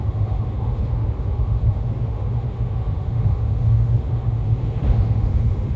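Steady low rumble of a river cruise motor ship underway, its engines droning without change.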